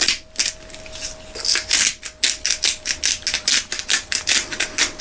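Hand salt grinder being twisted, crunching Himalayan pink rock salt in a quick series of clicking, grating strokes, about four a second.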